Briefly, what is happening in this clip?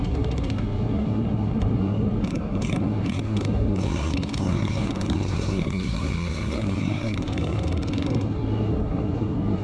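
Twin outboard motors running steadily as the boat keeps moving forward, with the rush of water from the wake.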